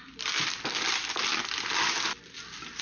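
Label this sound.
wrapping paper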